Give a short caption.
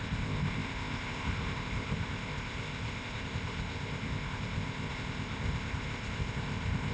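KTM 300 EXC two-stroke enduro engine running steadily while the bike cruises on pavement, with wind rushing over the microphone.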